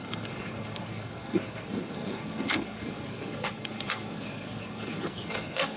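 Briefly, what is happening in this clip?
Sharp knocks and clinks of a portable disc golf basket's pipe sections being handled and fitted together.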